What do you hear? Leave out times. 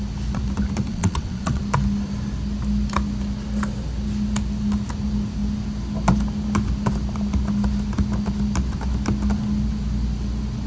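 Laptop keyboard typing: irregular key clicks as a short line of code is entered, over a steady low hum.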